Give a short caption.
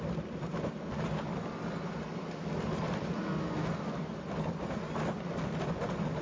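Toyota Land Cruiser driving along a rough dirt track, heard from inside the cab: a steady low engine and road drone with scattered knocks and rattles from the bumps.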